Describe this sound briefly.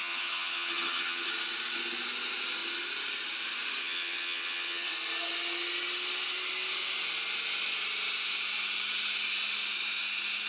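Shelby GT500's supercharged V8 running on a chassis dyno.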